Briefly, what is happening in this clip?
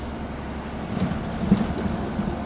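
Steady low drone of a truck's engine and road noise heard inside the cab while cruising on the highway.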